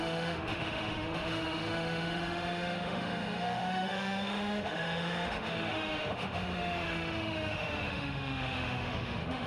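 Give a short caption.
Porsche 997 GT3 R's flat-six engine heard from inside the cockpit.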